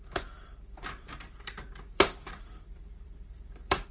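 A few sharp plastic clicks and taps from a paper trimmer as its cutting rail is handled and cardstock is lined up under it, the loudest click just past two seconds in.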